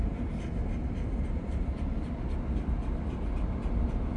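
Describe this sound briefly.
Steady road and engine noise inside a moving car's cabin, a low rumble with tyre hiss.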